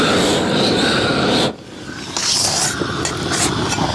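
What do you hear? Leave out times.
Propane roofing torch burning steadily as it heats the seam of a rubber roof membrane so it welds down.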